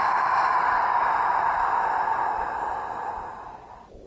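A long, slow exhale through the mouth, a breathy rush that fades away gradually over about four seconds.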